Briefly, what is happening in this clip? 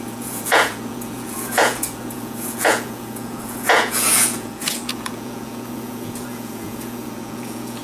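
Kitchen knife knocking on a wooden cutting board while a kiwi is cut.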